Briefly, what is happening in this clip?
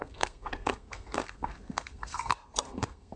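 Biting into a frozen ice cream bar with a hard mint-green coating: the shell cracks and crunches in many sharp crackles, mixed with chewing.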